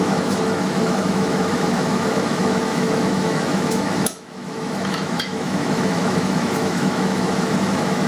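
Ball-peen hammer striking a hand-forged steel centre punch held on the anvil, testing the punch's temper: a few sharp metallic taps, the strongest about four seconds in. Under them runs a steady motor hum.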